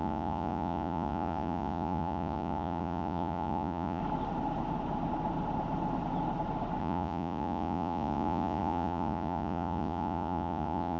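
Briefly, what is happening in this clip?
Car driving: steady engine and road rumble with a constant mid-pitched hum, no distinct events.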